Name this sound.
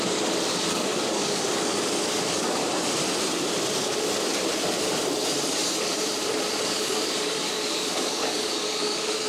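train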